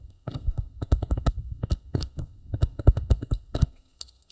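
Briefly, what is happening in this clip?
Stylus tip tapping and clicking on a tablet screen during handwriting: an irregular run of small, quick clicks with short pauses.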